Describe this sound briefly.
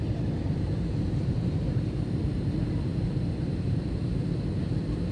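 Steady engine and airflow noise inside the passenger cabin of an Airbus A321 on its landing approach, mostly low in pitch, with a faint high whine running over it.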